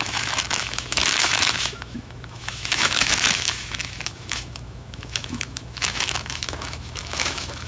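Plastic packaging crinkling and rustling in irregular bursts as a diamond painting kit's wrapped canvas and bagged drill strips are handled.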